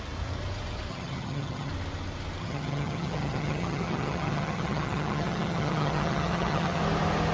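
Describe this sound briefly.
Subaru Outback's boxer engine idling steadily.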